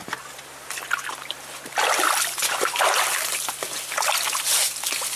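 Irregular rustling and swishing of reeds, leaves and branches as a person pushes through tall grass and shrubs on foot, starting about one and a half seconds in.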